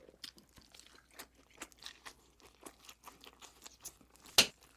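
Close-miked mouth sounds of a person chewing a dumpling: a string of small wet clicks and smacks, with one louder smack about four and a half seconds in.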